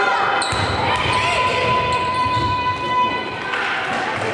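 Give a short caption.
Basketball being dribbled and bouncing on a gym floor during a girls' game, with players and spectators shouting and calling out in a large indoor hall.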